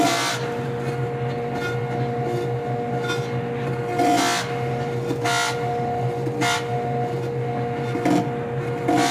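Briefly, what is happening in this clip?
Table saw running while its blade cuts a hand hold into the side of an assembled pine hive body guided on a ramp jig. The motor's steady whine runs throughout under a rougher cutting noise that swells and eases many times as the box is worked along.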